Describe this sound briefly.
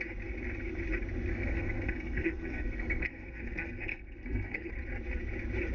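Off-road vehicle engine running hard and steadily as it drives over a bumpy grass track, with rattling and jolts from the rough ground.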